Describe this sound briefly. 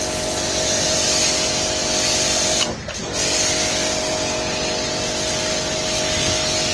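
Electric pressure washer running, its motor and pump humming steadily under the hiss of the snow-foam lance spraying.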